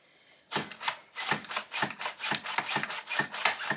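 Carrots being pushed down through the julienne blade of a Dash Safe Slice mandoline with its food pusher: a quick run of scraping strokes, several a second, starting about a second in.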